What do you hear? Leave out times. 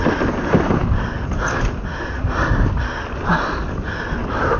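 Mountain bike descending a rough downhill race course: continuous wind buffeting and rattling rumble of the tyres and bike over the ground, pulsing quickly and unevenly, with a few short falling grunts or hard breaths from the rider.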